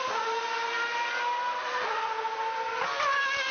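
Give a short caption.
2013 Formula 1 cars' 2.4-litre naturally aspirated V8 engines at high revs, several cars passing one after another.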